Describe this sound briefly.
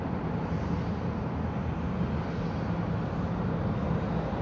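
Antonov An-70's Progress D-27 propfan engines, with contra-rotating eight- and six-blade propellers, running as the aircraft taxis.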